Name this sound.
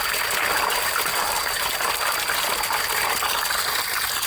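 water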